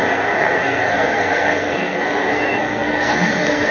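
Steady mechanical running noise of radio-controlled model trucks in a hall, with a truck's reversing beeper sounding short high beeps about once a second.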